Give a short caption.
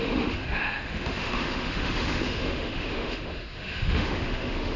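Mountain bike riding down a leaf-covered dirt singletrack, tyres rolling over dirt and leaves, with wind rushing over the rider-mounted camera's microphone.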